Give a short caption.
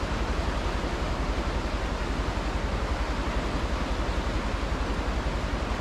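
A river in flood, swollen and muddy, rushing over rapids: a steady, unbroken rush of white water.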